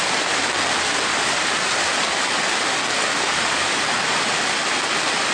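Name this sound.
rain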